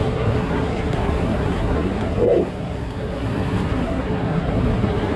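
Whitewater rapid rushing steadily around a kayak. About halfway through, a short tone rises and falls.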